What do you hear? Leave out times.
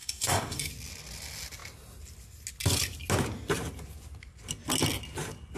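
Irregular sharp clicks and knocks of small objects being handled.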